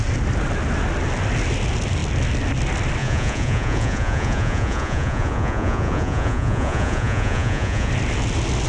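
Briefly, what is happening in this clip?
Wind rushing over a GoPro's microphone at speed, buffeting heavily, over a steady hiss of a snowboard carving and scraping across hard-packed snow.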